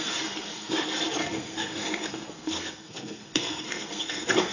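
Metal spoon scraping and stirring around the bottom of an aluminium cooking pot in irregular strokes as yogurt is mixed into a frying onion and ginger-garlic masala, over a sizzle. There is a sharp knock of the spoon on the pot about three and a half seconds in.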